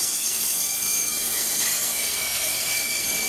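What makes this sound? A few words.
table saw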